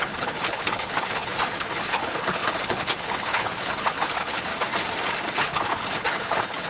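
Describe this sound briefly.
Steady rain falling, a dense patter of single drops ticking over an even hiss.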